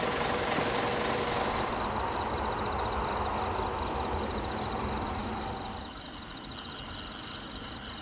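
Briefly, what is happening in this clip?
Evening outdoor ambience: insects trilling steadily over a low, even hum.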